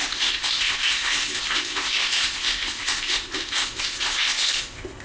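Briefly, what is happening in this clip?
Boston-style cocktail shaker, a metal tin over a mixing glass, is closed with two thumps.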